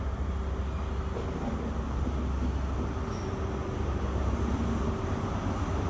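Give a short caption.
High Speed Train (InterCity 125) rolling slowly into the platform: the Class 43 power car's diesel engine rumbles loudest as it passes.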